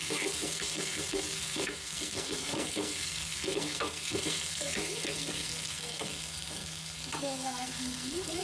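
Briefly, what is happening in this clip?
Masala-marinated fish pieces shallow-frying in hot oil on a flat tawa, sizzling steadily, with a metal spatula scraping and clicking against the pan many times as the pieces are turned.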